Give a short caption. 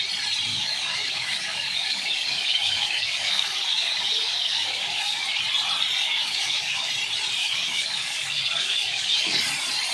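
Chicken, onion and tomato sizzling in oil in a wok, a steady hiss, with a few faint clicks of the tongs and spatula against the pan.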